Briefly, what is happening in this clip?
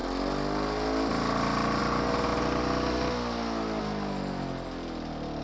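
Victa two-stroke rotary lawn mower pull-started, catching at once and running up to speed.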